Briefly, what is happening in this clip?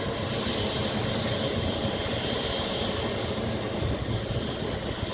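Jet airliner engines running at taxi power: a steady rumble with a hum.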